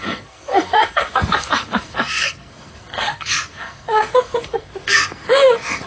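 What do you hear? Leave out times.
Laughter: runs of short giggles and chuckles coming in bursts with brief pauses between them.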